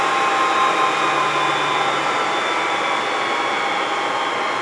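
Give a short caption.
IBM System x3250 server's cooling fans running fast at power-on during the BIOS self-test: a loud rushing whine whose tones slowly fall in pitch while the noise gradually gets quieter as the fans spin down.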